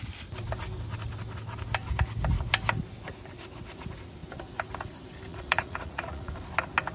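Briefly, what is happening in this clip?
Wheel brush scrubbing a soapy alloy car wheel, with scrapes and light taps against the spokes.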